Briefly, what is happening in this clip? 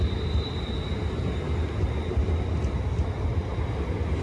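A pair of London Northwestern Railway Class 350 electric multiple units running along the adjacent track, a steady rumble of wheels on rail.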